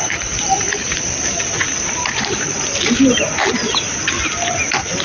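Steady high-pitched insect drone in rural surroundings, with scattered sharp clicks and a few faint short calls or voices around the middle.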